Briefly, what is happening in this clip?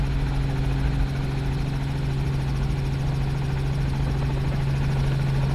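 Robinson R44 helicopter's rotor and engine, heard from inside the cabin: a steady low hum while it moves slowly just above the apron.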